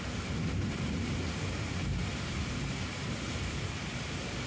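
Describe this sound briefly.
Heavy rain falling steadily.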